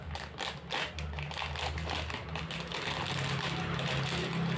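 Plastic Choco Chips cereal packet crinkling as it is squeezed and shaken, with irregular crackling clicks as the cereal pieces are poured into a cup; the sharpest click comes about a second in.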